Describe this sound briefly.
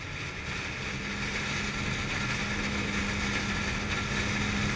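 Aircraft engine and propeller noise heard from inside the cabin of a skydiving plane.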